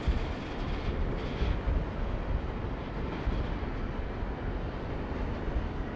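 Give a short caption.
Double-stack intermodal freight train rolling past: a steady rumble of steel wheels on the rails under the loaded container well cars.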